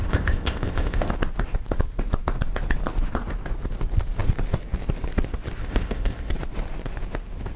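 Massage therapist's hands striking a man's shoulders and upper back through a cotton T-shirt in quick percussive tapotement: an irregular patter of sharp pats, several a second, continuing throughout.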